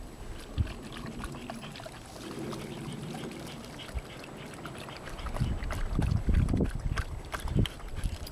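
Giant Schnauzer lapping water from the cup of a dog water bottle: quick, wet laps in rapid succession, heavier and louder from about five seconds in.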